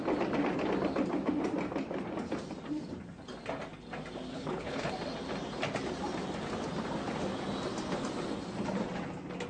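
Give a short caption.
Kobelco SK125SR-3 hydraulic excavator's diesel engine running under load with hydraulic whine as the machine turns on its steel tracks and works its boom and arm.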